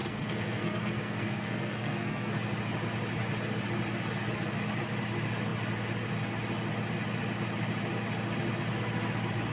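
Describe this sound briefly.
Backhoe loader's diesel engine running steadily while the backhoe arm digs, heard from inside the cab.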